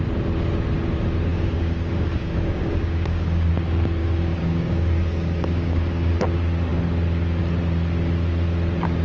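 Piper PA28-161 Warrior's four-cylinder Lycoming engine and propeller at full takeoff power, a steady drone through the takeoff roll and lift-off. A couple of sharp clicks sound midway.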